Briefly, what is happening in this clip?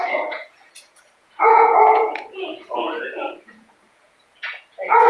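Dogs barking in a shelter kennel: several loud bursts of barking with sharp starts and short gaps between them.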